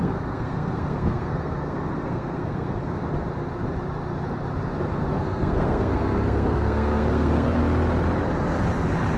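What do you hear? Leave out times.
A motorcycle engine running, with road and wind noise, while riding at low speed behind a pickup truck.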